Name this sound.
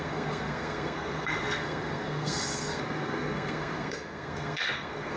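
welding torch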